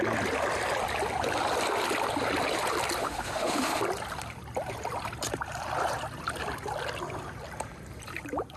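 Water swishing and splashing around an angler's legs as he wades through a shallow stream in chest waders, over the stream's steady flow. The swishes swell and fade with his strides, and a few light clicks come in the second half.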